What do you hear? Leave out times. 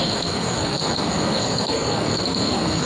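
Rainforest insects trilling steadily in an even, pulsing rhythm over a constant low rushing background.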